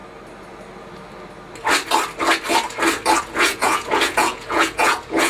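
Rubber toilet plunger pumped rapidly in a water-filled toilet bowl, sloshing the water in quick, even strokes about three a second, starting about two seconds in.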